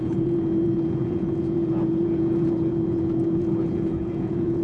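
Airbus A330-300 passenger cabin while taxiing: a steady hum of engines and air systems, with one constant droning tone held level throughout.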